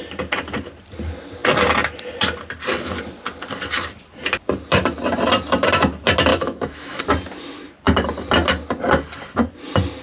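Brass retaining nut being screwed down and tightened onto a shower mixer-tap cartridge, by hand and then with pliers: irregular metallic scrapes, clicks and rasps.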